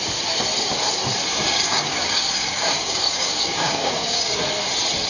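A standing steam locomotive venting steam with a loud, steady hiss.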